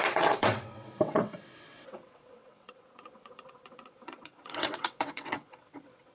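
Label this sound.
coins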